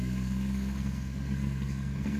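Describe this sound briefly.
A 1994 Chevrolet S10 Blazer's 4.3-litre V6 (CPI) with true dual exhaust and cherry bomb mufflers, running after sitting a couple of days and being revved. It gives two short blips early on.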